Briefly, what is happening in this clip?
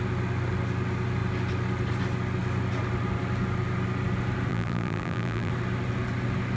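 Steady low mechanical hum, like a motor or appliance running, with a few faint ticks.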